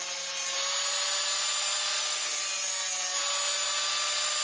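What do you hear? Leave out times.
Electric angle grinder running with a steady whine while grinding a steel lawnmower blade held in a vise.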